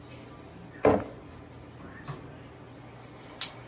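Gas range burner's spark igniter clicking rapidly, sharp clicks about four a second, starting near the end as the knob is turned to light the burner under the pot. Before that a single spoken word and quiet room.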